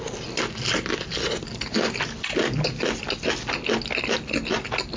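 Close-miked chewing of a mouthful of food: a quick run of small wet clicks and crunches, several a second.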